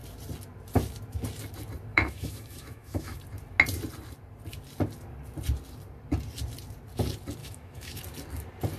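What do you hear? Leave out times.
Stone pestle pounding and grinding roasted chilies, shallots and garlic in a stone mortar (Indonesian ulekan and cobek).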